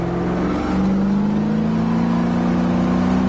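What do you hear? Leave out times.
An off-road 4x4's engine revving under load.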